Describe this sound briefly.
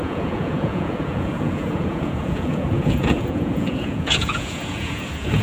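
Steady road and engine noise inside a moving Suzuki car's cabin. A few sharp knocks cut through it.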